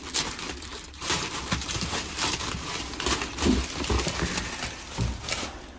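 Unpacking a parcel by hand: irregular knocks, clicks and crinkling of the packaging as it is cut open and pulled apart.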